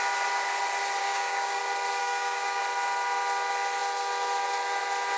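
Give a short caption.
Fire-fighting equipment working on a large building fire: a steady loud hiss with several constant whistling, whining tones over it, unchanging throughout.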